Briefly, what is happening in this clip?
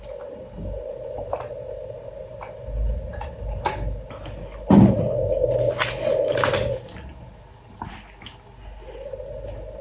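Close-miked eating: soft chewing, lip smacks and small clicks of food being taken by hand and chewed.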